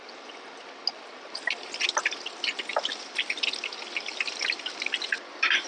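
Small pieces of mascarpone doughnut dough deep-frying in hot oil in a pot. A faint steady sizzle turns into a run of quick crackles and pops from about one and a half seconds in.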